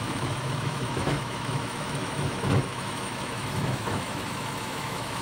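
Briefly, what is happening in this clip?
Garbage truck engine idling steadily, with scattered clanks and knocks as wheeled trash carts are rolled up and hooked onto the truck's cart tipper.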